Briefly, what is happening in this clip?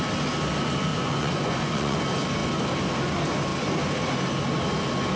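Wood pellet production line machinery running steadily: a loud, even mechanical noise with a low hum and thin, steady high whines.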